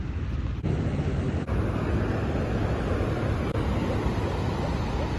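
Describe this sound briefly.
Steady rushing noise of ocean surf breaking on a sandy beach, mixed with wind buffeting the phone microphone.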